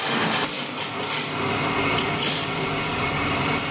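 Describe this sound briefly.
Wood lathe running while a cutting tool shaves a spinning wooden chair-leg blank. A continuous rasping scrape sits over the steady hum of the machine.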